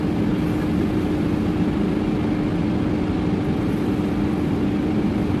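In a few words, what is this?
air fryer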